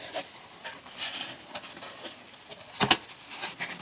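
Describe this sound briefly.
Cardboard shipping box being opened by hand: packing tape tearing away and the flaps scraping and rustling as they are lifted and folded back.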